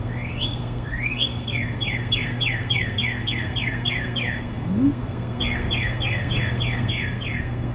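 A songbird singing two phrases of quick falling whistled notes, about four a second, the first led in by a couple of rising notes, with a short pause between phrases. A faint steady low hum runs underneath.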